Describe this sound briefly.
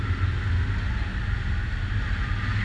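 ATV engines running at slow riding speed, heard from on board a quad, with a steady low hum.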